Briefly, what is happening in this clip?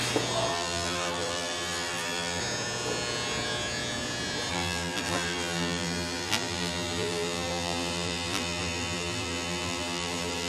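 A steady low hum with faint, scattered light clicks and knocks.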